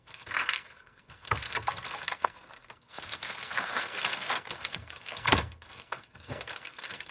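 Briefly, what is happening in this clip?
Clear plastic kit bag crinkling and rustling as the bagged styrene sprues are handled, with small crackling clicks.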